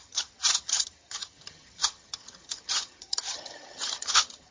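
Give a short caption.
A plastic 5x5x5 Rubik's cube being turned by hand.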